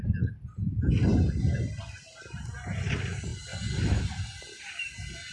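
Construction-site ambience: an uneven low rumble that swells and drops, with scattered voices of workers.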